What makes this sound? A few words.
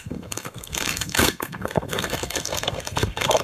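phone case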